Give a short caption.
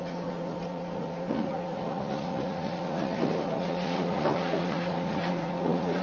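Steady electrical mains hum from the sound system.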